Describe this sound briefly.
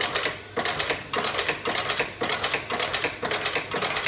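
Automatic prong snap button machine running with a fast, dense mechanical clatter.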